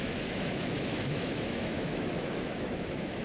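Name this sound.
ocean waves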